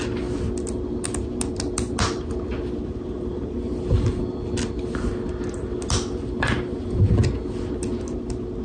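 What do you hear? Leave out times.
LEGO plastic bricks being handled and pressed together.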